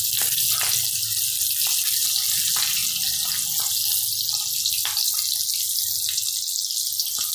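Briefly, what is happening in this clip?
Masala-stuffed green chillies sizzling and crackling in hot oil on a tawa griddle, with occasional clicks of a fork turning them over.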